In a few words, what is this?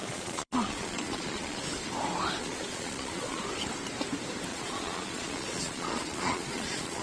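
digging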